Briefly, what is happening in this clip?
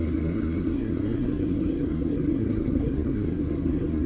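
BMW R100's air-cooled boxer twin engine pulling away.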